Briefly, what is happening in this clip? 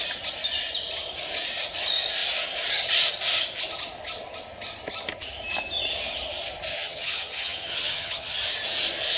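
Wild birds chirping, many short high calls in quick succession, over a steady background hiss.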